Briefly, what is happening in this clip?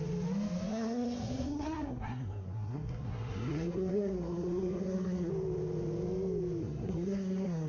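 FPV quadcopter's brushless motors whining, the pitch wavering up and down with the throttle.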